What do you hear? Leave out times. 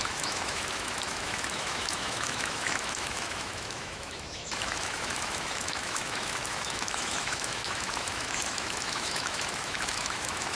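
Steady rain pattering, a dense hiss of many small drop hits.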